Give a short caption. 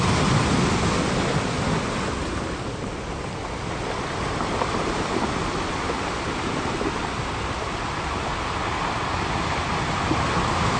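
Small ocean waves breaking and washing over shallow sand at the water's edge.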